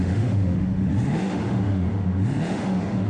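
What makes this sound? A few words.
car engine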